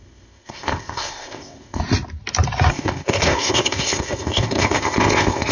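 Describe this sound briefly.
Hands handling cardboard cosmetic boxes and small bottles on a tabletop: scraping and rustling with scattered sharp clicks and knocks.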